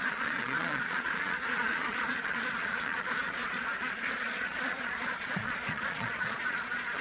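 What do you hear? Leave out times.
A large flock of domestic ducks quacking together in a continuous clamour, crowding in to be fed.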